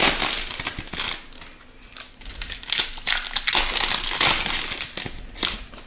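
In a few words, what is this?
card pack wrapper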